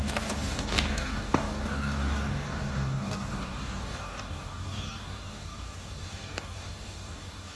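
Recording of a package of dead-stock photographic film being opened: a few small sharp clicks and crinkles over a low rumble, with a faint steady tone underneath. The sound is very subtle, likened to listening to your own eye blinking.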